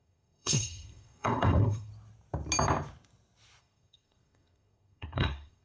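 Three sharp metallic knocks about a second apart, the first with a bright ring, as a chisel wedged between the flywheel webs of a Doppler endurance crankshaft is driven in to spread the webs, which are slightly pinched and throwing the runout out of tolerance. A lighter metal knock follows near the end.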